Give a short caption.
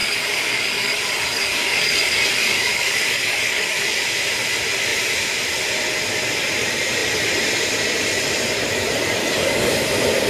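Jet engines of a Eurofighter Typhoon (twin EJ200 turbofans) running at ground idle: a steady whine over a loud rush of exhaust.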